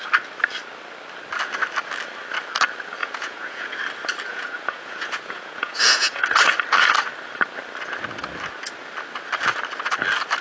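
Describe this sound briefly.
Handling noise from a small camera being moved and bumped against gear: irregular scraping, rattling and clicking.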